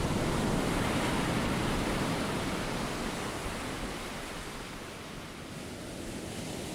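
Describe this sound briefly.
Ocean surf breaking on a sandy beach: a steady wash of waves that swells and fades.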